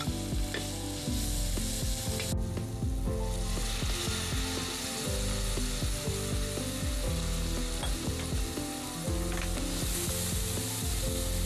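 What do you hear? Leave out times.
Stir-fry sizzling in hot oil in a stainless steel wok, stirred with a metal spatula that clinks and scrapes against the pan now and then.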